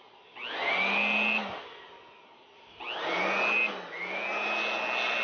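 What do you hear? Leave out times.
Small handheld electric blower switched on and off in several bursts, its motor whine rising in pitch as it spins up each time and holding steady.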